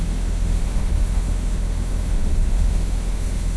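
A heavy engine idling with a steady low hum, under a constant hiss of wind.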